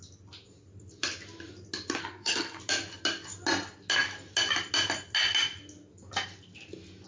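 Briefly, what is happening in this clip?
A serving spoon clinking and scraping against a bowl as the last of the custard is scraped out into a glass dish.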